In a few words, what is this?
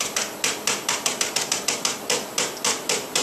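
calculator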